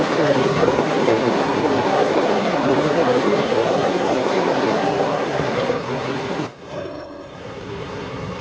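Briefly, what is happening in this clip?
Class 156 diesel multiple unit approaching on the line.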